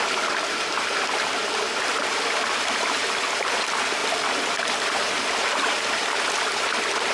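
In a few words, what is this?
fish splashing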